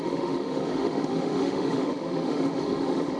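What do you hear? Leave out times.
Steady cabin noise of an Airbus A320-family jet airliner in cruise.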